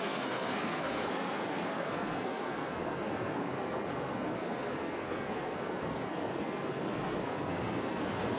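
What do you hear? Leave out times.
Shallow surf washing up a sandy beach close to the microphone: a steady rush of foaming water.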